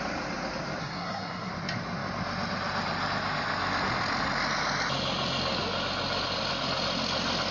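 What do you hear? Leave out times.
Hyundai wheeled excavator's diesel engine running steadily as the machine digs sand and swings to dump it into a tractor trolley.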